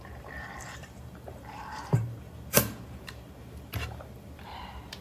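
Someone drinking from a plastic water bottle: soft swallowing sounds and a few sharp clicks and knocks, the loudest a little after two seconds in, then a knock about four seconds in as the bottle is set down.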